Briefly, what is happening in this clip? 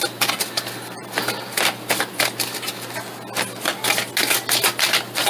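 A deck of tarot cards being shuffled by hand: rapid clicking and snapping of cards in several bursts with short lulls between.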